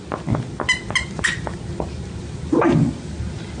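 A dachshund mouthing and tugging at a squeaker-fitted plush duck toy: scattered small clicks and a few short squeaks in the first half, and one brief squeak near the end.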